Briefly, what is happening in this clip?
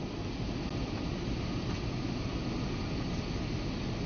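Steady cabin noise of an Airbus A320neo in flight, heard from a window seat: the drone of its CFM LEAP-1A turbofans mixed with airflow rushing over the fuselage.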